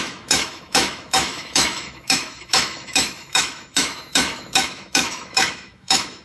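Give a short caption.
Hammer blows on a flat metal strip clamped in a bench vise, knocking it over to make a bend.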